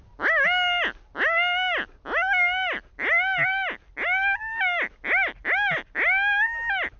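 Mouth-blown predator call giving a series of about ten short, high, wailing squeals, roughly one a second, each rising, holding and then falling in pitch. It imitates a hare in distress to lure a fox.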